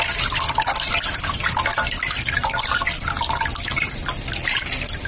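Watermelon juice dripping and trickling in thin streams from a perforated plastic bowl used as a strainer into a steel basin full of juice: an irregular patter of drips.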